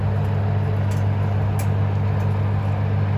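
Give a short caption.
Electric oven running: a steady low hum with a faint, regular pulsing.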